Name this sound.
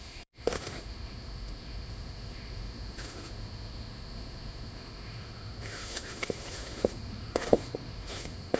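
pan sizzling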